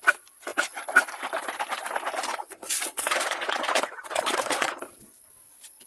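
Plastic jugs being handled and set down on a bamboo slat floor. A few sharp clicks and knocks come first, then a few seconds of dense crackly plastic rustling that stops about five seconds in.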